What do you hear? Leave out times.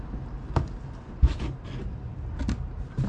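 Handling noise from fabric being pulled out of a box.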